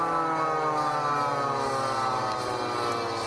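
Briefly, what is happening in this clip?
Electric motor siren winding down after being cut.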